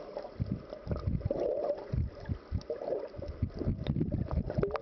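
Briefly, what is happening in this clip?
Water moving around a submerged camera: muffled, irregular gurgling swells with low rumbling, and a few sharp knocks.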